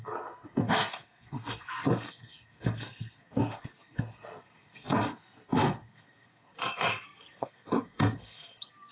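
Kitchen knife slicing a tomato on a cutting board: about a dozen sharp knocks of the blade against the board, irregularly spaced, roughly one a second or a little faster.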